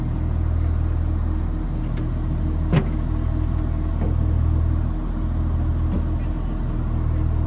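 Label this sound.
vehicle engine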